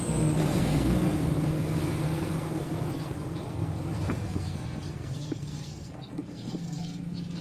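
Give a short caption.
Road traffic passing, motor-vehicle engines swelling and fading several times, with light clicks and taps from hand work on a scooter's air filter housing in the quieter stretches.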